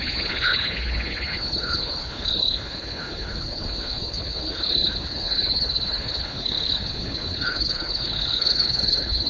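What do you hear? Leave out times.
Night ambience of frogs and crickets.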